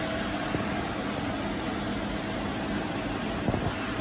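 Wacker Neuson RD12 ride-on roller's diesel engine idling steadily, with a few light clicks near the end.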